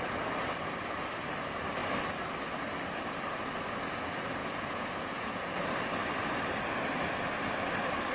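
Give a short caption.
Small waterfalls pouring over boulders into a rock pool: a steady rushing splash of falling water.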